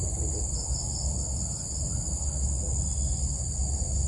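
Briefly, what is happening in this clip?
Steady high-pitched chorus of crickets and other insects over a low rumble.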